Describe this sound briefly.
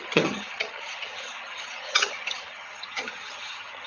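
Metal spoon stirring thin dal in a stainless steel pressure cooker pot: wet stirring with a handful of sharp clinks as the spoon knocks against the pot's side.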